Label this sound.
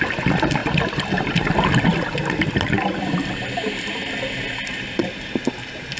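scuba bubbles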